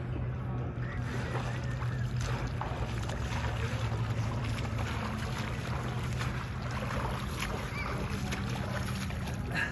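Water splashing and sloshing from a swimmer's arm strokes in a lake, over a steady low hum.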